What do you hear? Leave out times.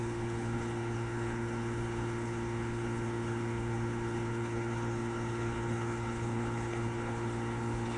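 1998 Trane XL1800 5-ton heat pump running steadily in its defrost cycle, reversed into cooling mode, with a constant mechanical hum from its reciprocating compressor. The defrost has run unusually long, which the owner takes for demand defrost that will not stop until all the ice is off the coil.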